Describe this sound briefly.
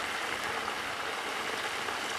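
Chicken leg pieces deep-frying in hot oil in a large wok, still cooking through: a steady, even sizzle of bubbling oil.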